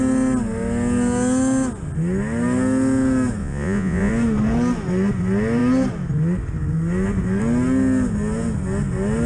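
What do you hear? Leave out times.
Snowmobile engine running at high revs while the sled ploughs through deep powder.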